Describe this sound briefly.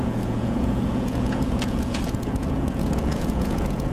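Nissan Titan's V8 engine pulling under load up a steep dirt climb, heard from inside the cab.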